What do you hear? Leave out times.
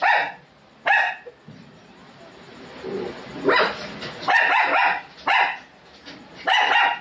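Small dog barking in short sharp yaps, about a dozen in loose groups of one to three, with brief pauses between the groups.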